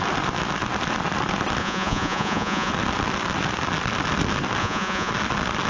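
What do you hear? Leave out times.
Ground-level consumer fireworks and firecrackers going off continuously: dense, steady crackling and popping, many small overlapping bangs with no pause.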